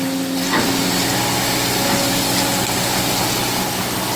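Hydraulic excavator's diesel engine running steadily, with a light knock just under a second in.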